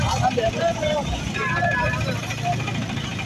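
Voices talking over a steady low rumble of road traffic and idling engines.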